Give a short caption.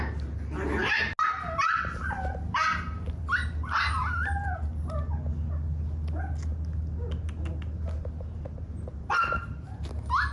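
Miniature Schnauzer puppy yipping.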